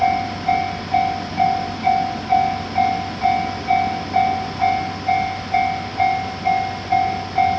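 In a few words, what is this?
crossing bell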